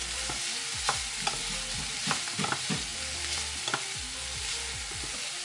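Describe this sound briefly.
Fusilli pasta being stirred with a wooden spoon in a small enamel pot of frying bacon and garlic oil: a steady sizzle, with irregular knocks and scrapes of the spoon against the pot.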